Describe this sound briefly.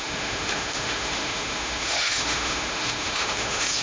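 Masking tape being peeled by hand off a painted plastic model bus body.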